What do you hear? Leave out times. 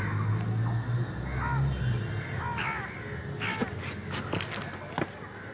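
Crows cawing several times, short harsh calls, over a low steady background hum.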